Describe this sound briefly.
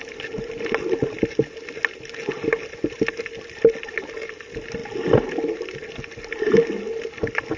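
Underwater sound heard through a camera's waterproof housing.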